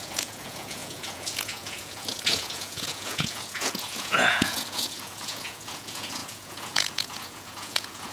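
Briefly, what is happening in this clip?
Graphite pencil lead arcing and burning between jumper-lead clamps on a high current of about 180 A, giving a dense, irregular crackling and sizzling with a few louder bursts, as the lead breaks down in the air.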